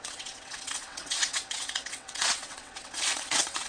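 Foil wrapper of a hockey card pack crinkling in several short bursts as it is handled and opened by hand, after a single knock at the very start.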